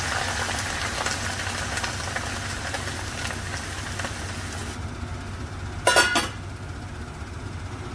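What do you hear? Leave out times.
Taro stems cooking in a stainless skillet with a faint sizzle over a steady low hum.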